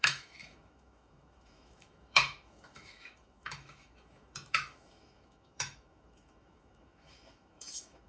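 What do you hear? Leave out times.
Metal cutlery clinking against dishes.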